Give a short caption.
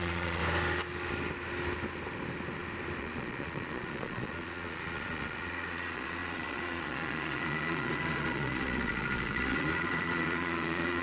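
Kubota V1505 four-cylinder diesel engine idling steadily, heard close up.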